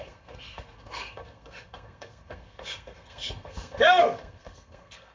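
Quick, irregular thuds and slaps of feet running in place with high knees during a boxing cardio drill, with hard breathing and one loud shouted 'ha' about three-quarters of the way through.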